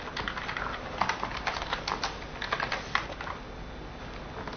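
Typing on a computer keyboard: a run of irregular key clicks that thins out about three and a half seconds in.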